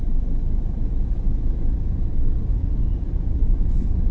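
Steady low rumble of a car's engine and tyre noise, heard from inside the cabin while it drives slowly around the terminal lane.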